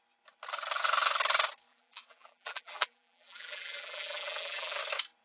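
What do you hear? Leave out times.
Hand saw cutting through a wooden board.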